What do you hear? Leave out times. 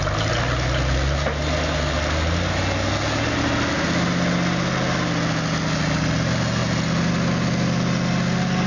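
Chrysler 318 V8 engine of a homemade articulated 4x4 tractor running under load, its pitch rising and falling several times as it speeds up and slows.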